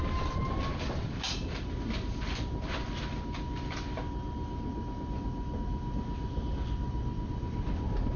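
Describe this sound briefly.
Interior running sound of a JR West 105 series electric train at a standstill.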